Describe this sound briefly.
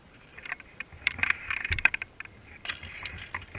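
Handling noise from an action camera being picked up and moved: irregular sharp clicks and scraping rubs over a steady hiss.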